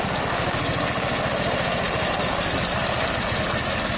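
John Deere 6x4 Gator utility vehicle's engine running steadily at low speed as it pulls away, with a fast, even low pulsing.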